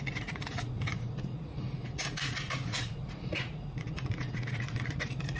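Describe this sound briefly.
Scattered small clicks and scrapes of a screwdriver and a metal laptop drive caddy being handled as the original hard drive is swapped for a 2.5-inch SSD, over a low steady hum.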